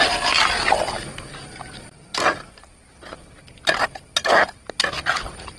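Metal spatula stirring fish pieces in coconut-milk curry in a large aluminium pot: a wet swish in the first second, then several short scrapes and clinks of the spatula against the pot.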